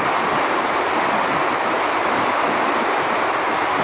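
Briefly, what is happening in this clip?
Heavy rain falling steadily on coconut palm and banana leaves, a dense, even hiss that does not let up.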